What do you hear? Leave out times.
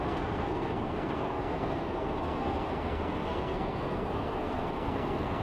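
Mine-train roller coaster running along its track: wheels rumbling and clattering steadily.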